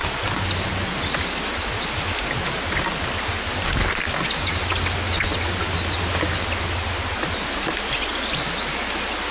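Outdoor ambience with scattered short, sharp ticks from great spotted woodpeckers on the stick nest, the loudest cluster about four seconds in. A faint steady high whine and a low hum run underneath.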